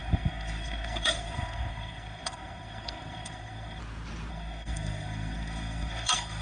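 Softball bat hitting a tossed softball twice, about five seconds apart, each a sharp crack with a short ring, over a steady low hum.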